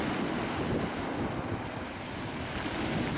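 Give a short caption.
Rough sea surf breaking and washing over a pebble beach, a continuous rushing roar that swells and eases as each wave comes in, with wind on the microphone.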